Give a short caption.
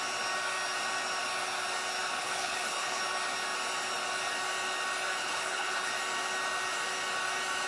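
Handheld craft heat gun blowing steadily, a constant rush of air with a thin, steady whine, drying and pushing wet alcohol ink across a resin-coated tumbler.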